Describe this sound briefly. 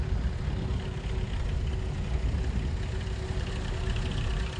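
Engine of a WWII-era military jeep running at low speed as it drives up slowly.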